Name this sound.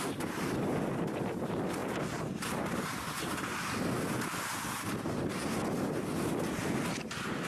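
wind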